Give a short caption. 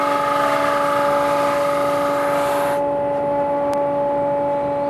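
Conveyor drum sander and its hose-connected Metabo SPA 1200 dust extractor running with a steady hum.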